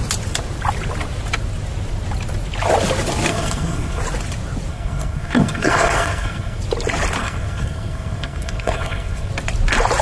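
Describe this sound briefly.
Wooden boat being poled through shallow, weedy water: soft swishes of water and plants along the hull, with scattered knocks of the bamboo pole against the wood.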